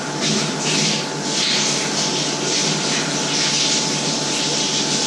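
Food cooking in a pan on an electric stove: a steady hiss with irregular louder sizzling surges every half second or so.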